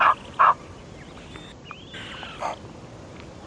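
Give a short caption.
Egyptian geese and their goslings calling close by.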